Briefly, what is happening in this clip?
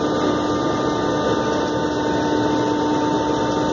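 Komo VR510 Mach 1 CNC router spindle running steadily as it routes grooves into a white sheet. A steady whine sits over continuous cutting noise.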